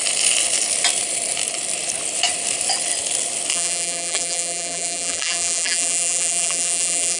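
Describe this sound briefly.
Focaccia slices, onions and herbs frying in butter and olive oil in a stainless steel pan, a steady sizzle. A metal spoon clinks against the pan now and then as the fat is spooned over the bread.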